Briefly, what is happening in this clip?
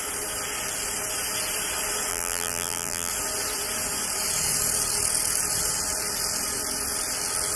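50 W fiber laser marking machine firing on a 0.5 mm brass sheet.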